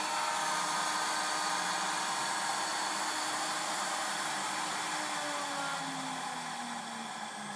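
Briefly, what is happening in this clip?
Mini CNC router's spindle running and cutting into wood: a steady whine over cutting noise.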